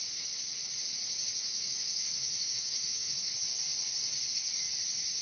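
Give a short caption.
Steady high-pitched chorus of insects, such as crickets, shrilling without pause.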